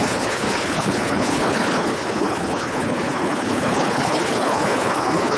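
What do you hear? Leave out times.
Sea surf breaking and washing up a sandy beach.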